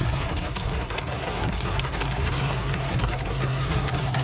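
Rain mixed with small hail hitting the car's roof and windshield, a dense run of fine ticks heard from inside the cabin, over a steady low hum from the car.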